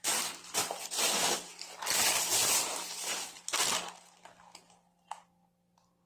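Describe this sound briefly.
Plastic shopping bag and plastic food packaging crinkling and rustling as grocery items are handled: two short crinkles.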